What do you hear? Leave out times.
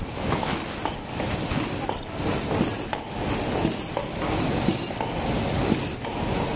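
Paper cup forming machine running at production speed, a steady mechanical din with an even, repeating beat from its cycling turret and forming stations.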